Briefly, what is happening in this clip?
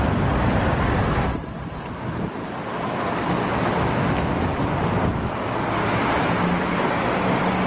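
Steady road traffic noise from passing vehicles.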